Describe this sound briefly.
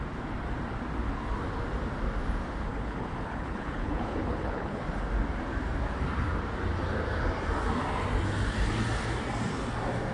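City street traffic on wet roads: cars running with tyres hissing on the wet surface, under a steady rumble.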